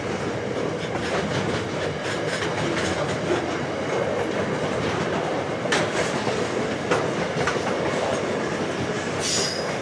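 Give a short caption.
Container wagons of a long intermodal freight train rolling past, their wheels clicking over the rails.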